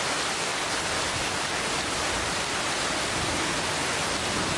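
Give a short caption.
Steady rain falling on forest foliage, an even, unbroken hiss.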